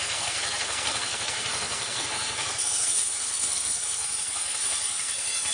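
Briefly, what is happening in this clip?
Sawmill band saw running steadily, with a louder, hissing cut each time a log is pushed through the blade, several times over.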